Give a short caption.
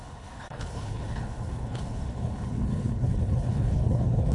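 A motor vehicle's engine running steadily.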